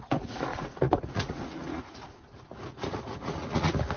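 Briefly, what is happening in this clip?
Scissors snipping at a cardboard shipping box's tape.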